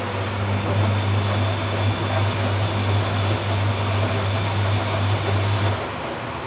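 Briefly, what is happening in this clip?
Kitchen scissors snipping leafy vine stems: a few sharp clicks and clinks.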